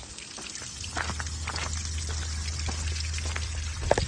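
Water trickling and dripping onto wet pavement, with a faint steady low hum starting about half a second in.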